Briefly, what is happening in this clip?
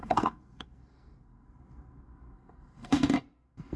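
Sharp clicks, snaps and knocks of hard plastic parts being handled on a Makita DLM330SM cordless lawnmower, such as its grass collection box and the red safety key, coming in repeated clusters with short quiet gaps.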